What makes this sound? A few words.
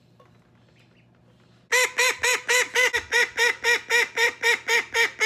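duck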